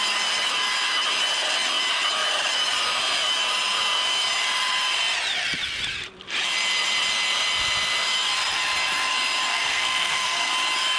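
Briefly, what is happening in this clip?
Electric dual-action polisher with a light cutting pad buffing compound into fibreglass gelcoat: a steady high-pitched whine.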